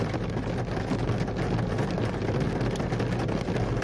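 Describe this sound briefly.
Sudden summer rain shower falling steadily on forest trees and a wet dirt road: an even, unbroken hiss with a dense patter of drops.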